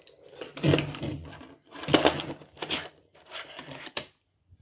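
Small die-cast toy cars handled and set down on a plastic tray, giving a few irregular clattering knocks and a couple of sharp clicks near the end.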